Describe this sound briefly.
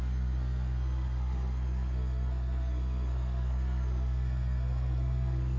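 Heavy machine's engine running at a steady speed, a deep even drone.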